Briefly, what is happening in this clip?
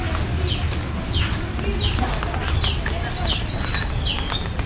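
A bird peeping over and over.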